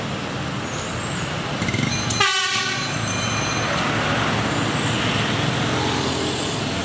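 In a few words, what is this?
train horn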